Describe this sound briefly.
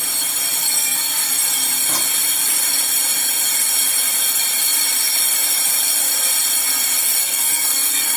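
Fiber laser marking machine running while it engraves a copper-clad PCB, a steady mechanical whine made of many fixed high tones.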